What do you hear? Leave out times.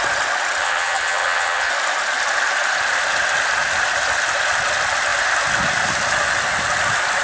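Muddy floodwater rushing off a dirt road into a field, running as a steady hiss: overflow from a farm dam filled by heavy rain.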